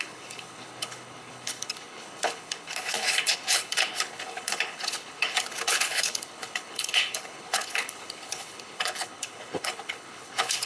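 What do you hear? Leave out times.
Handling of a laptop's palm-rest case: scattered small clicks, taps and rubbing of plastic and metal parts.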